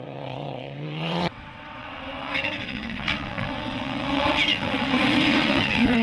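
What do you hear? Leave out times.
Rally car engines revving hard through gear changes as several cars pass one after another, the pitch climbing and dropping with each shift.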